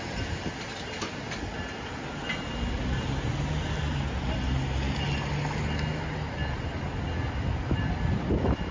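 Amtrak passenger cars rolling past over the crossing, a steady low rumble that grows louder about three seconds in. A weak Western-Cullen-Hayes mechanical crossing bell rings faintly over it, a bell that is dying.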